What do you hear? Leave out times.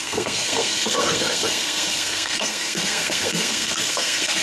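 Fish fillets sizzling as they sear in oil in a frying pan.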